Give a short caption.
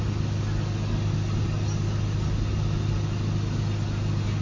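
Steady low hum of an engine running at a constant speed, the mobile crane's engine holding its pace while the statue is lowered; it does not rise or fall.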